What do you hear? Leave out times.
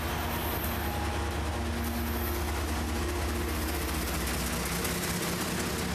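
Diesel-hauled freight train passing close by.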